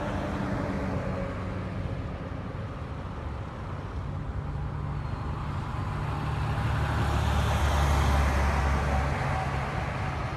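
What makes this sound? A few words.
traffic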